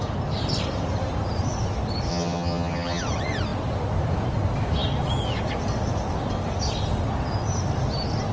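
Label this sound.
birds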